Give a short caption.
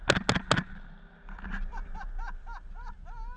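Gunshots sound across the field: two single shots.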